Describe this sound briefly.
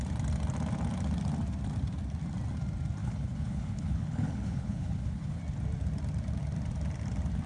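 A long procession of Harley-Davidson V-twin touring and cruiser motorcycles riding past at low speed, one after another, their engines running together in a steady low drone.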